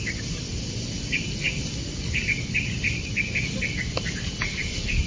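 A small bird chirping faintly: a run of short, high chirps, several a second with brief pauses.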